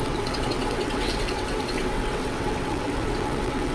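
Steady low background noise with no distinct event, and a few faint high flecks in the first second and a half.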